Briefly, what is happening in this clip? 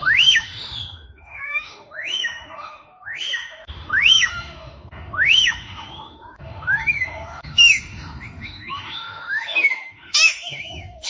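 Caged birds calling.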